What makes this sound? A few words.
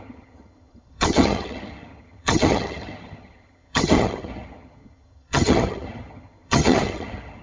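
rifle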